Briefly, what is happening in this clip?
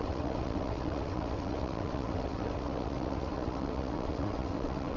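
Diesel-electric shunting locomotive running steadily while a long string of freight wagons rolls slowly along the track.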